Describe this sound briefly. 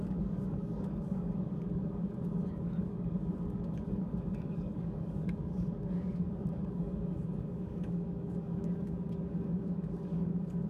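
Airbus A320 engines running at taxi power, heard as a steady low drone inside the passenger cabin while the jet taxis.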